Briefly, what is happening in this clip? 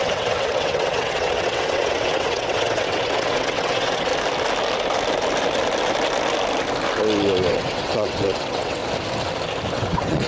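Heavy rain falling.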